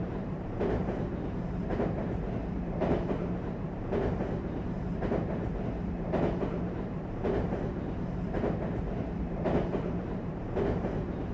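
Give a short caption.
JR West 225 series train wheels clacking over the rail joints on a steel railway bridge.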